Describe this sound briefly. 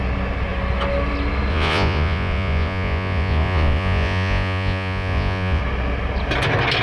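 Kobelco SK200 hydraulic excavator's diesel engine running steadily while it digs and swings.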